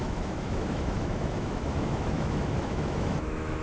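TVS Apache 160 single-cylinder motorcycle held flat out at about 120 km/h, its engine buried under heavy wind rush on the on-board microphone. About three and a half seconds in, the wind drops back and the engine's steady note comes through clearly.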